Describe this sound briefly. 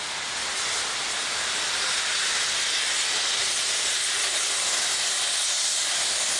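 Double-headed LMS steam locomotives, a Black Five and a Jubilee, passing slowly.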